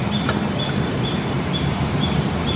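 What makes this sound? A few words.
chirping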